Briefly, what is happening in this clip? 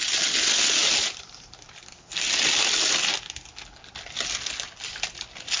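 Thin plastic bags crinkling and rustling in four bursts as they are pulled and peeled off a wrapped skull by hand.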